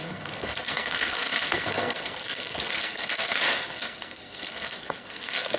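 Gift wrapping paper crinkling and tearing in irregular bursts as a toddler pulls at it to unwrap a present. The loudest rustles come right at the start and about three and a half seconds in, and a couple of short sharp clicks come in between.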